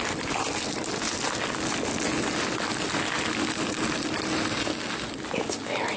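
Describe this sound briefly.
Close-miked whispering.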